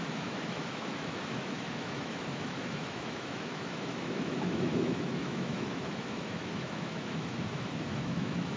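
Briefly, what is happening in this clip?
Steady rain hissing, with low rumbles of thunder swelling up several times.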